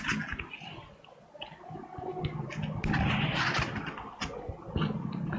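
Microphone handling noise as a gooseneck microphone is handled and adjusted: scattered soft clicks and small knocks, with one sharp click about three seconds in.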